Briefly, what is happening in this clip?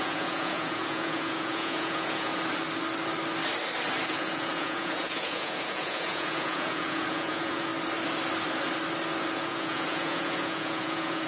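Miele S228i canister vacuum cleaner running steadily as the floor tool is pushed over a rug: a steady motor hum under rushing air, with the suction noise swelling briefly a few times.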